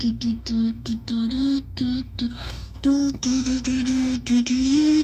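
A voice humming short, evenly spaced syllables on a nearly steady note, a rhythmic galloping beat made by mouth to go with a toy horse being played over a jump. The note steps up a little after the middle.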